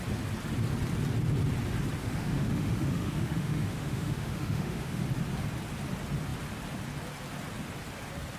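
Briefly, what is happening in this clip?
Thunderstorm: steady rain falling.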